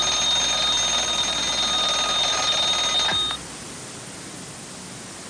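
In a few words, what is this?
alarm clock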